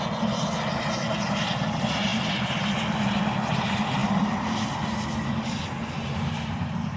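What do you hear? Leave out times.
LMS Black Five 4-6-0 steam locomotive running light at speed.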